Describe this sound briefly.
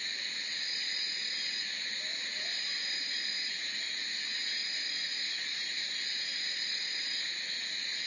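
Night-time tropical forest chorus of insects and frogs: a dense, steady, high-pitched trilling.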